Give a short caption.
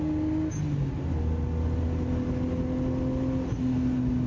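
Car engine accelerating through the gears, heard from inside the cabin.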